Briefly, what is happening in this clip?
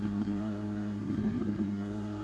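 Stock exhaust and engine of a 2017 BMW R1200 GS Rallye's 1170 cc boxer twin, heard onboard while riding. The engine note falls as the throttle is rolled off and rises again under acceleration, several times over.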